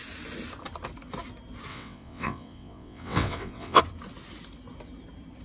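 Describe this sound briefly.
Irregular clicks, knocks and clatter as plastic-capped spice bottles and a grinder are handled in a plastic basket, and a plastic cutting board is set on the kitchen counter.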